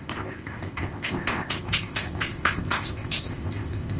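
A few people clapping their hands in a short, scattered round of claps, about four a second, dying out after about three seconds.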